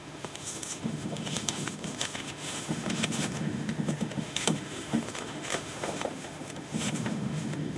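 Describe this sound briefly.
Sheer fabric swatches and their paper backing cards being handled and turned in a sample book: faint rustling and crinkling with scattered small clicks and taps.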